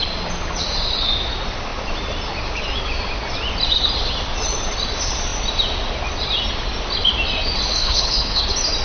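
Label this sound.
birds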